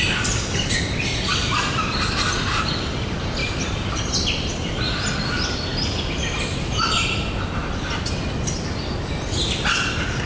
Moggs Creek Cct, Eastern View VIC, Australia - Morning birds at Moggs Creek
Otway forest alive with the sound of birds on a cold, sunny winter morning. Recorded with an Olympus LS-10.